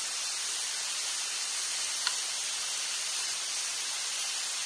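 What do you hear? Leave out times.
High-pressure water jet from a Kärcher K2 Compact pressure washer hissing steadily as it blasts a concrete block wall.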